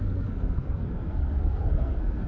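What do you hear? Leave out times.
Busy city street ambience: passers-by talking indistinctly over a steady rumble of road traffic.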